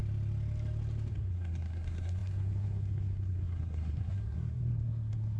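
Turbocharged Daihatsu Mira engine running at low revs, pulling the car slowly in reverse, with small rises and dips in engine speed, heard from inside the cabin.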